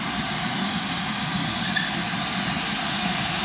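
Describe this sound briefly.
Narrow-gauge steam locomotive working a train of wagons, growing steadily louder as it approaches.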